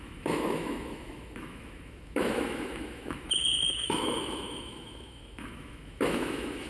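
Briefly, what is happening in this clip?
Tennis rally.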